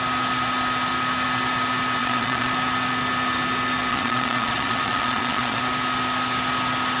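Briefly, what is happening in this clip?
Electric heat gun running steadily on its high heat setting, a constant whooshing hum with a faint steady whine, blowing hot air onto a heat-shrink solder-seal butt connector to shrink the sleeve and melt its built-in solder.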